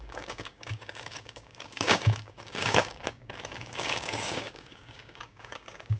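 Clear plastic wrapping crinkling and rustling as it is handled and pulled off a pouch, in irregular bursts, loudest about two to three seconds in and quieter near the end.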